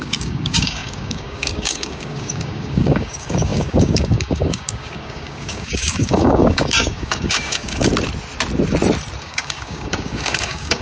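Metal hardware of a Jelco fall-restraint belt clinking and jangling, with irregular dull knocks as pole-climbing gaffs bite into a wooden utility pole.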